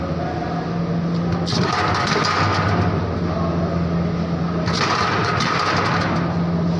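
Lever-press vegetable dicer forcing cabbage through its cutting grid twice, each press a short burst of crunching and crackling, over a steady low hum.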